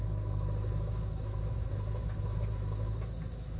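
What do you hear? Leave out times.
Diesel engines of a JCB 3DX backhoe loader and a tractor running steadily as a low hum, under a steady high-pitched shrill of insects.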